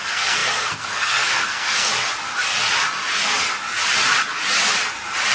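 A large notched spatula with filed-down teeth spreading contact adhesive over a smooth laminate panel. It scrapes back and forth in about eight even strokes.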